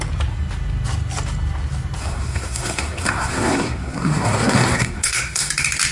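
Die-cast toy car rolling and scraping across a corrugated plastic board, then a quick run of sharp clicks and clatters about five seconds in, as the small metal-and-plastic car hits a hard tile floor.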